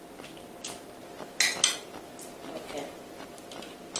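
A spatula scraping against a bowl as sweet corn is spooned out, in a few short scrapes, the sharpest near the end.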